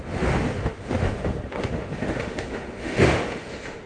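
Soft grass broom swishing over a concrete floor in several irregular strokes, the loudest about three seconds in.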